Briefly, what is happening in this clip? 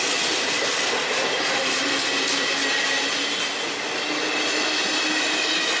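Passenger train coaches rolling past at low speed.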